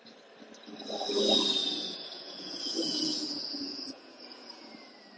Sound effects > Vehicles
Tram Sound
15, mics, light, iPhone, Pro, Tram, city, rain